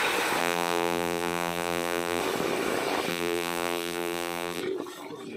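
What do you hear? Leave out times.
Ground tomato puree hitting a hot pan and sizzling loudly.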